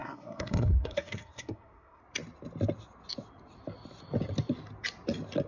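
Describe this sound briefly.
Metal hand tools clinking and rattling as hex sockets are handled and sorted through, in a string of sharp clicks with some brief metallic ringing.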